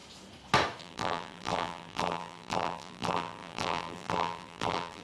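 Cleaver chopping a large fish into pieces on a wooden chopping block: a steady run of about nine chops, roughly two a second, starting just under a second in.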